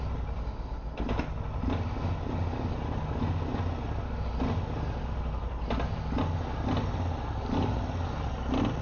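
Kawasaki VN1500 V-twin engine running with a low, steady rumble, broken by a sharp pop every second or so at uneven intervals. The rider puts the banging down to a little water drawn in during the bike wash.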